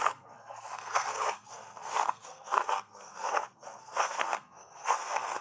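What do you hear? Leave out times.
Close-miked crunching of a frozen ice block coated in matcha tea powder as it is bitten and chewed.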